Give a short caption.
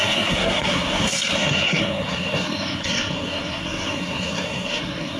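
Oslo Metro MX3000 train running away along the track.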